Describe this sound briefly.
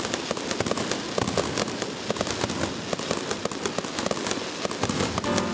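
Fireworks display going off in quick succession: a dense, irregular run of sharp cracks and pops from bursting shells.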